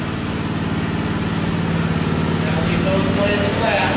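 Gas-engine walk-behind power trowel running steadily at low speed, its blades set flat for an easy finishing pass on fresh concrete.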